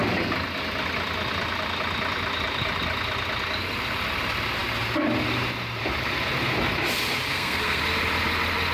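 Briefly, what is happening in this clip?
Heavy diesel truck engine of a Mercedes-Benz Actros hook-lift running steadily under load, driving the hydraulic hook arm as it pulls a roll-off container up onto the truck bed.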